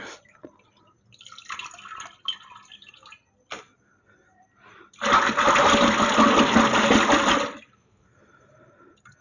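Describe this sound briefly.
A hand sloshing and splashing through churned buttermilk in a metal pot, scooping out lumps of fresh butter.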